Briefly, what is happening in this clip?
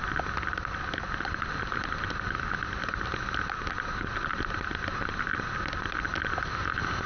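Rain falling, with many drops pattering sharply close by over a steady hiss.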